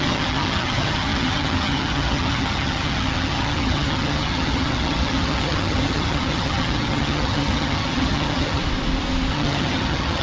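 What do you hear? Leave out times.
Inside a Karosa B741 articulated city bus on the move: steady engine drone with a faint whine and low road rumble.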